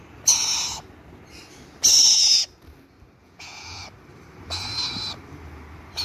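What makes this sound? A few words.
lory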